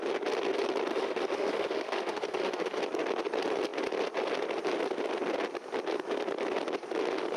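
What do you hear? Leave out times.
Steady engine and tyre noise from a car being driven, a continuous rush with no pitched tones.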